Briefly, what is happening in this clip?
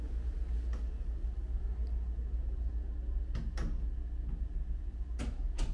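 Steady low rumble and hum of a ferry's machinery heard inside a cabin.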